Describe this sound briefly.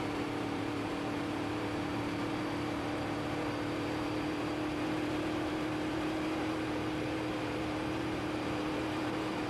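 Indy-style open-wheel race car's engine running hard and steady at speed on the oval, heard from on board in the cockpit. The engine note is loud and its pitch creeps slowly upward.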